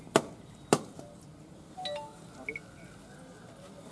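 Two sharp cracks about half a second apart within the first second: a coconut being struck against a hard surface to break it open as a ritual offering.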